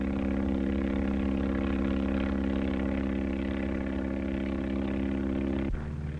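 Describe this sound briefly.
Biplane propeller engine droning steadily.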